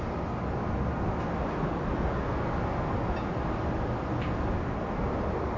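Steady low rumbling background noise with a faint click or two, cutting off suddenly near the end.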